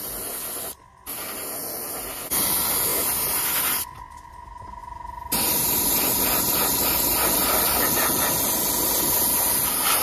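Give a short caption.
Airbrush with a 0.2 nozzle spraying thinned paint: a steady hiss of air and paint in long bursts, with a few short pauses where the trigger is let go.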